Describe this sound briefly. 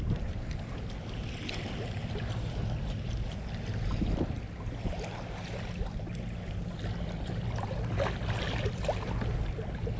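Wind buffeting the microphone and small waves slapping against the hull of an inflatable rubber boat, over a steady low hum.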